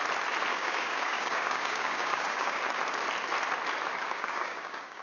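Audience applauding, a dense even clapping that dies away near the end.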